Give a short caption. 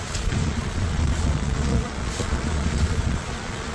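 Honeybees buzzing steadily around a hive crowded with bees that is running out of space.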